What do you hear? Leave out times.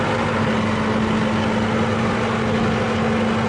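Caterpillar E120B tracked excavator's diesel engine working under hydraulic load as it digs and loads soil.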